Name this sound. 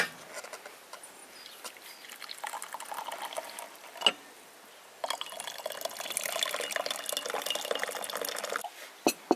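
samovar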